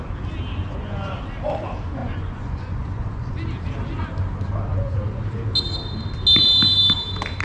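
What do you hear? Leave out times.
Football match on an open pitch.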